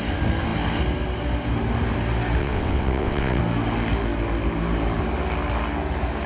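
A Viking Twin Otter 400's turboprop engines and propellers running steadily as the aircraft taxis.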